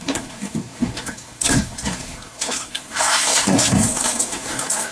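Water splashing and sloshing in irregular bursts, mixed with knocks, loudest about two-thirds of the way in.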